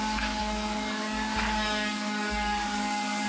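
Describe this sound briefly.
Electric orbital sander running steadily against weathered wooden furniture, sanding off old flaking wood glaze.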